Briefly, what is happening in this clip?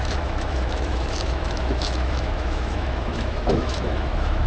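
Heavy rotator tow truck's diesel engine running steadily as a low rumble, with a few light clicks and knocks over it.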